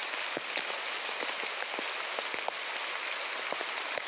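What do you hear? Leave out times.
Steady heavy rain: a continuous hiss of rainfall with many separate, sharp drop impacts on a surface close by.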